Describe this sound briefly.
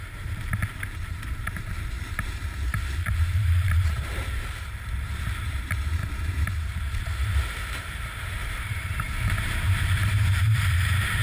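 Wind buffeting a GoPro camera on a ski pole during a snowboard descent, a low rumble over the hiss of the board sliding on snow.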